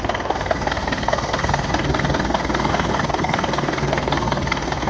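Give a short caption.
Aultman-Taylor gas tractor engine running steadily under load while pulling a walk-on sled.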